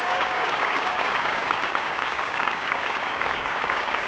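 Theatre audience applauding steadily, a dense round of many hands clapping at once.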